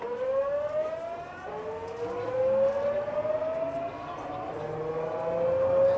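Tokyu 9000 series electric train accelerating, heard from inside the car: the GTO-thyristor VVVF inverter and traction motors give a whine that rises in pitch in three stretches, each starting again at a lower pitch, over a low running rumble.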